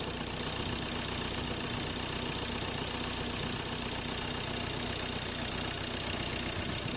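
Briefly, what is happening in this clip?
2014 Ford Ranger's 2.2-litre four-cylinder turbodiesel idling steadily, heard close up with the bonnet open.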